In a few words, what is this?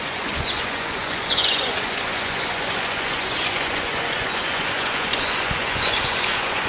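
bird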